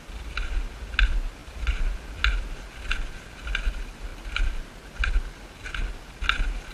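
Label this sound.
footsteps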